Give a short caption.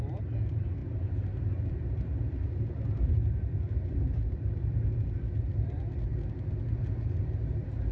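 Passenger train running at speed, heard from inside the coach: a steady low rumble, with faint passenger voices in the background.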